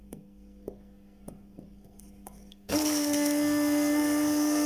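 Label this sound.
desoldering pump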